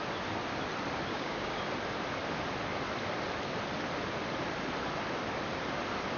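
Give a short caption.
Rocky river flowing over and around boulders: a steady, even rush of water.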